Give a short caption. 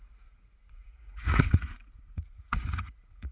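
Strong wind buffeting the camera microphone as a low rumble.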